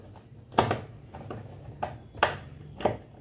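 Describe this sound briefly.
Plastic casing of an LED TV being handled on a workbench.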